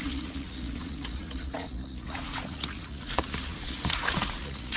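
Insects chirping steadily in the grass, with rustling and a few sharp clicks and knocks about three to four seconds in as a fish trap is set back in place.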